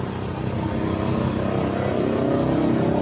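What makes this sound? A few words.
vehicle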